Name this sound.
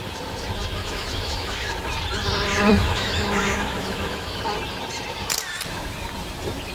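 insects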